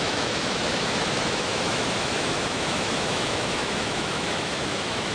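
Water gushing in a wide jet from a concrete dam outlet, a steady rushing noise with no change in level.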